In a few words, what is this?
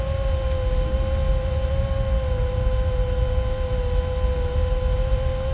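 quadcopter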